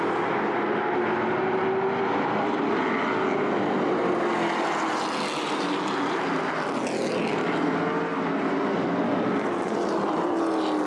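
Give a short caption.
A pack of race trucks' engines running hard around an oval track. Several engine notes overlap and keep rising and falling in pitch as the trucks accelerate and lift through the turns.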